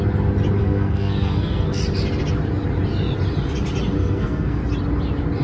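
House sparrows chirping in short bursts about once a second, over a steady low hum.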